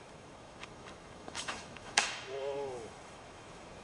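A disc golf drive from the tee: a few light scuffs of the run-up, then one sharp whip-like snap as the disc is ripped from the hand about two seconds in, loudest of all. A short pitched sound, like a brief grunt or call, follows just after.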